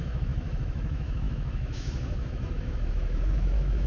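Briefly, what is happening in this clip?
Busy city street traffic: a steady din of passing cars, taxis and buses.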